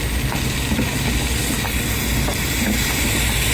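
Potassium permanganate and glycerin reacting, a faint sizzling hiss with a few small crackles, growing a little louder near the end. It is the sound of the mixture heating itself and pouring out smoke in the stage before ignition.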